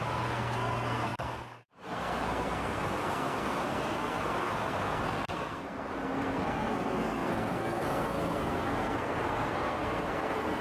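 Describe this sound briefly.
City street traffic noise: a steady wash of road noise from passing vehicles.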